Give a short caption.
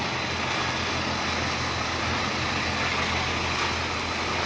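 Cereal co-extrusion production line running: a steady machinery drone from the extruder, motors and conveyors, with a constant low hum underneath.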